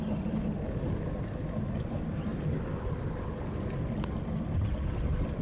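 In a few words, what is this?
wind and water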